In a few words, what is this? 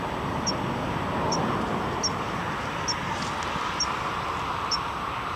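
bird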